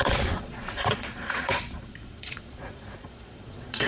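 Four faint, sharp clicks less than a second apart, amid near silence: plastic multimeter test probes being handled and set against the terminals of a 9-volt battery.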